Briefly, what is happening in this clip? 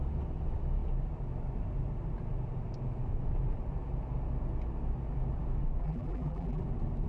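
Car cabin noise while driving: a steady low rumble of engine and tyres.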